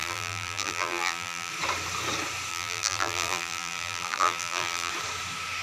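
Minced meat and split black gram (urad dal) sizzling in oil in a large aluminium pot while a long metal spoon stirs and scrapes it: a steady sizzle broken by scattered spoon scrapes against the pot. This is the bhuna stage, frying the mixture down after its water has dried off, until the oil separates.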